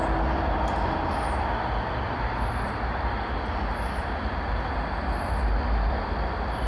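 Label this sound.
ambience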